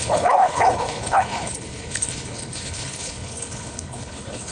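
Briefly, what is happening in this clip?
A dog barking in play.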